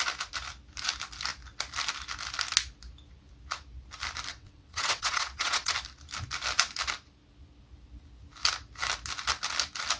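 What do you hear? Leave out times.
Magnetic plastic 5x5 speedcube (MoYu AoChuang WRM) being turned quickly by hand: rapid runs of clicking and clattering layer turns.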